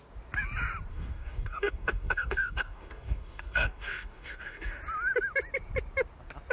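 A cat making short chirping calls, mixed with sharp clicks and taps as its paw works at a glass sliding door. The sounds begin about half a second in and come in quick, irregular bursts.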